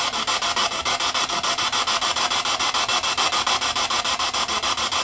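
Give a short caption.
Spirit box radio sweeping rapidly through stations.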